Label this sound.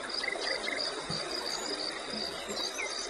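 insects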